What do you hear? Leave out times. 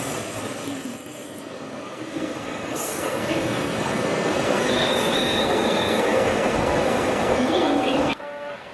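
JR 733 series electric multiple unit running past close by along a station platform.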